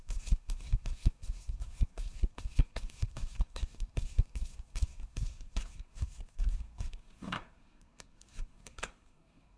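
A deck of tarot cards being shuffled by hand: a fast, dense run of card clicks and rustles that thins out about seven seconds in and stops shortly before the next card is drawn.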